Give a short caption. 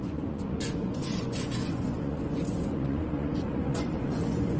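High-speed wire straightening and cutting machine running steadily.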